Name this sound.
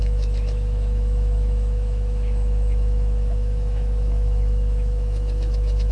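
electrical hum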